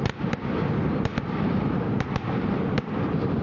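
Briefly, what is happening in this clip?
Fireworks display going off in quick succession.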